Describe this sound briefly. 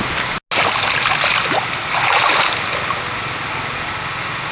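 Macaque monkeys splashing in shallow moat water.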